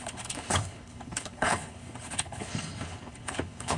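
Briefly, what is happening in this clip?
A small cardboard Pokémon card box being handled and opened with cloth-gloved hands: scattered light crinkles and sharp snaps of cardboard, a few of them louder.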